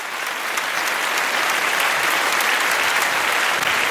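A large audience applauding: many hands clapping in a dense patter that swells up over the first second and then holds steady.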